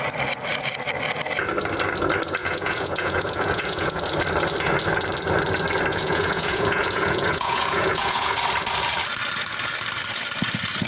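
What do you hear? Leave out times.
Dozens of glass marbles rolling and clattering down a carved wooden wave track, a dense continuous rattle of glass clicking against glass and wood.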